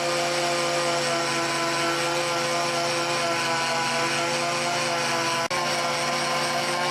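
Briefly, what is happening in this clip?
VEVOR 8850E magnetic drill press motor running under load as a 5/16-inch twist drill bores through steel plate, a steady whine whose pitch sags slowly.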